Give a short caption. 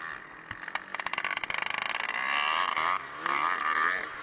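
Onboard sound of a Yamaha WR250F's 250 cc single-cylinder four-stroke engine revving hard and backing off as it is ridden round a dirt motocross track.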